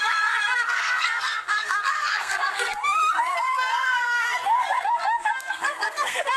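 High-pitched laughing, giggling and snickering that runs on without a break.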